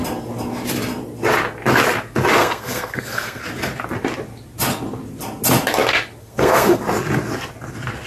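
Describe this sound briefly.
Irregular knocks, clatters and scrapes of things being handled and set down, as a cat's litter tray is put back together and moved into place.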